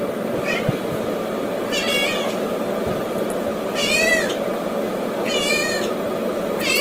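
A 12-day-old Ragdoll kitten mewing: about five short, high-pitched mews about a second and a half apart. The first is faint and the last, near the end, is the loudest and longest.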